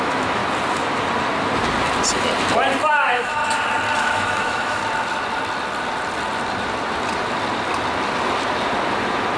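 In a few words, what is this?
bicycle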